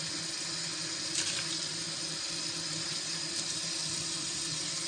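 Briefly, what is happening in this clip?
Kitchen tap running into a soapy stainless steel sink while a sponge scrubs the basin.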